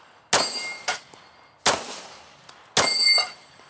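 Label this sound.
pistol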